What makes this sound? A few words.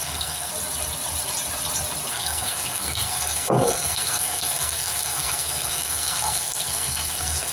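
frying pan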